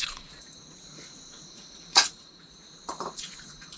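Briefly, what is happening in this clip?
People eating a meal: scattered soft clicks, crunches and chewing sounds.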